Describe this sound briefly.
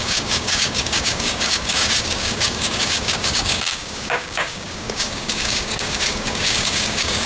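Hand ratchet wrench clicking in runs as 15 mm bolts are backed out of a 4L80E transmission's extension housing, mixed with rubbing and scraping of metal on metal and a few sharper knocks.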